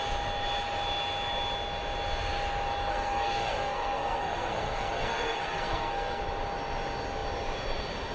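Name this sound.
aircraft engine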